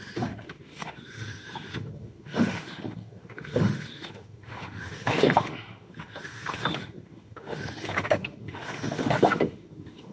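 Fishing reel being cranked against a hooked fish on a hard-bent rod, its gears and handle making a steady mechanical whirring and clicking. The sound rises to a louder surge about every second and a half.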